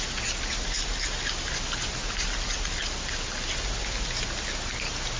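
Raccoon munching, a run of quick, irregular little crunches.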